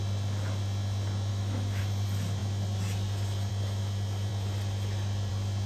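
Steady low electrical mains hum. A cloth rubs faintly against the inside of a glass aquarium a few times about one and a half to two and a half seconds in.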